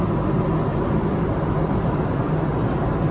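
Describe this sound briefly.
Steady jet airliner cabin noise, engine and airflow rumble heard inside the cabin.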